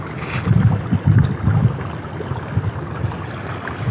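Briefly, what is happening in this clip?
A shallow forest stream runs over leaf litter with a steady trickling rush.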